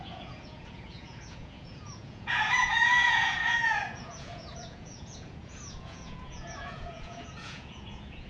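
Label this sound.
rooster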